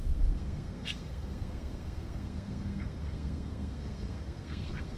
Jardín Botánico, Montevideo, Uruguay - unos papagayos salvajes gritan
wild green parrots screaming
26 March, 16:30